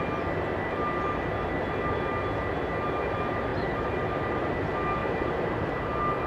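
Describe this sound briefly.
Rail yard ambience: a steady low drone of diesel locomotives with a thin high whine over it, and a long run of short repeating beeps.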